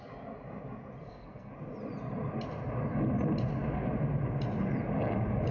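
Sukhoi Su-30MKI's twin AL-31FP turbofan jet engines heard from the ground as a deep, steady rumble that grows louder over the first three seconds and then holds. Faint bird chirps sound near the start, and sharp clicks come about once a second in the later half.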